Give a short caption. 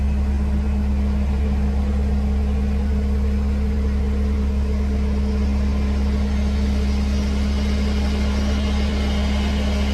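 Jet airliner engines at taxi idle, a loud steady low rumble and hum.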